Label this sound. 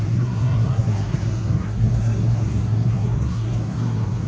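engine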